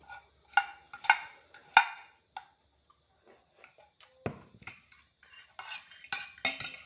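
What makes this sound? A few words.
cutlery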